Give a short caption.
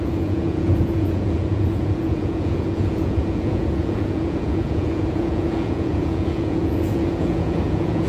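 Inside a New York City subway shuttle car riding along the track.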